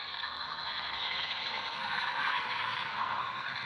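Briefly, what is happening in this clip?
Model Class 44 diesel locomotive's factory DCC sound decoder playing its diesel engine sound through a twin mini speaker under the roof fan, mixed with the clatter of the model running on its track.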